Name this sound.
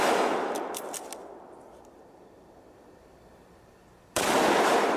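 rifle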